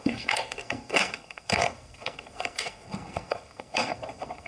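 Irregular small clicks and knocks of airsoft gun parts being handled as the SSR63's grip and gearbox are fitted into its body, the loudest about four seconds in.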